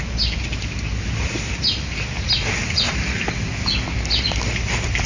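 A small bird chirping in the background, about six short, high, falling chirps, over faint scattered clicks of a cat chewing the bird it caught. A steady low rumble runs underneath.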